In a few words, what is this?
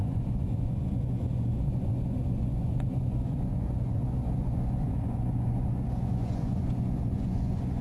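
car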